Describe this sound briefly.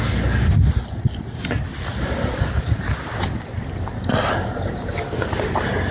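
Footsteps and handling noise from a phone camera carried while walking across a garden: an uneven low rumble with scattered knocks.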